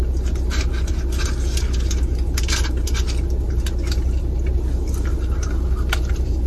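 A man chewing a mouthful of steak, egg and cheese bagel, with many small clicks and crackles, over a steady low hum inside a car.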